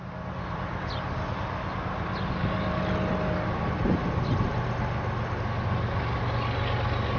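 Diesel locomotives of an approaching freight train, a low steady engine rumble that slowly grows louder. A few faint bird chirps sound over it.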